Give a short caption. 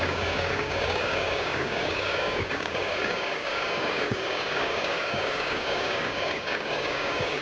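Electric hand mixer running steadily at a constant speed, its twin beaters whipping cream and condensed milk in a glass bowl.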